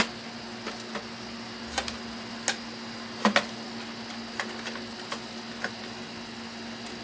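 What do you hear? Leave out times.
Irregular sharp clicks and knocks from hands handling a hard plastic toy cash register and its cardboard packaging.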